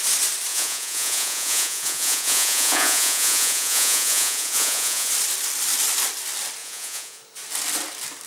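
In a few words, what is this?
plastic bag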